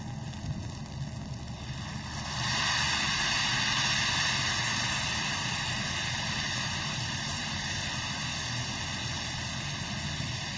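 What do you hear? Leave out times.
Water poured into a hot, oiled pan of fried rice and vermicelli.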